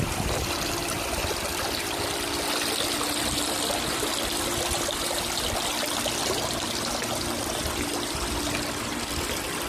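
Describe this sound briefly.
Pool water spilling over a tiled spillover wall into a lower pool: a steady rush and trickle of falling water, with a steady low hum beneath it.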